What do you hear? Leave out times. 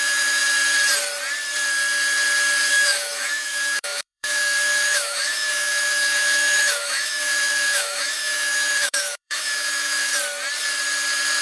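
Portable table saw running while its blade nibbles repeated kerf cuts across a pressure-treated 4x4 for a half-lap notch, the motor's pitch dipping again and again under load.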